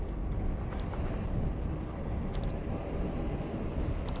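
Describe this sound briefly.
Wind buffeting a GoPro's microphone while riding a bicycle down a city street: a steady low rumbling rush.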